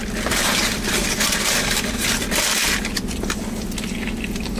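Sandwich paper wrapper crinkling and rustling in irregular bursts as it is handled and pulled back from a sub, loudest about two and a half seconds in, then quieter.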